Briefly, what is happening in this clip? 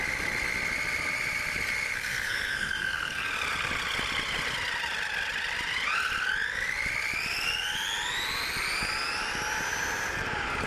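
Radio-controlled saloon car's motor whining.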